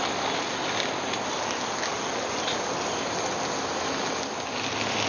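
Ribeye steaks searing directly over hot charcoal on a kettle grill: a steady sizzling hiss with scattered small crackles and pops.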